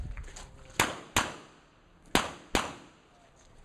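Pistol shots fired in quick pairs: two pairs about a second apart, then a fifth shot near the end, each a sharp crack with a brief echo.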